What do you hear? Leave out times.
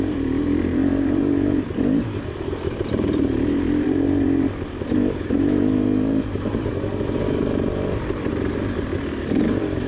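KTM 300 XC's 300 cc two-stroke engine running under constantly changing throttle, its pitch rising and falling as the bike is ridden over rough trail.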